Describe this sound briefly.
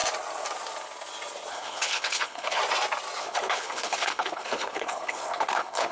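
Irregular knocks and scrapes as a sheet of OSB is handled and set against the wall studs.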